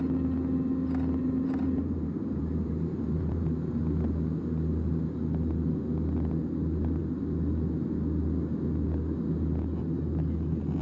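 Aircraft engine and propeller drone mixed with wind rushing through the open jump door: a loud, steady rumble with a slow, even throb. A steady hum in it cuts off about two seconds in.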